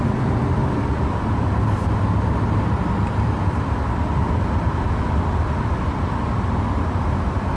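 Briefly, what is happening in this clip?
In-cabin sound of a 2018 Kia Stinger GT2's twin-turbo 3.3-litre V6 running at highway speed under steady road and tyre noise.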